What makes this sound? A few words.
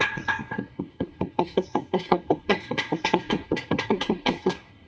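tile tapping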